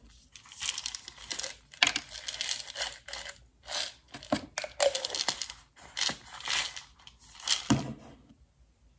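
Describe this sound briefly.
Plastic vitamin pill bottles being handled.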